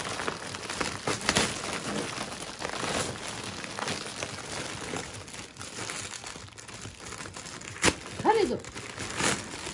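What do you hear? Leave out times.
Shiny metallic foil gift wrapping paper crinkling and rustling as a present is pulled open by hand, with many small sharp crackles.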